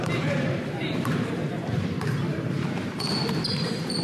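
Basketball dribbled on a hardwood gym floor: a bounce about once a second, coming faster near the end, with short high sneaker squeaks in the last second, over a murmur of voices in the echoing gym.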